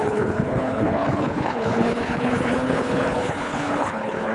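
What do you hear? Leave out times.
Several cars' engines running hard around a track, their pitch repeatedly climbing under acceleration and dropping back, with more than one engine heard at once.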